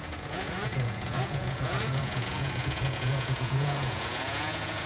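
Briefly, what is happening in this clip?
Small underbone motorcycle engines of a 116cc drag class revving, several overlapping at once, each rising and falling in pitch.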